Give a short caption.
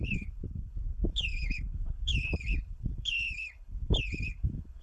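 Finger whistling imitating shorebird calls: first a common greenshank.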